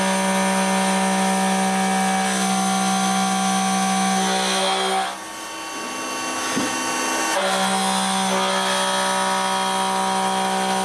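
CNC milling cutter with indexable inserts cutting a steel block, a steady pitched whine with many overtones. The whine drops away about five seconds in, with a click or two, and comes back about two seconds later.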